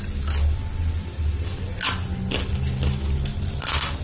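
Crisp fried cassava finger chips crunching: a few sharp, irregular snaps, the loudest about two seconds in and just before the end, with a faint steady low hum underneath. The crunch is the sign that the chips are fried crisp.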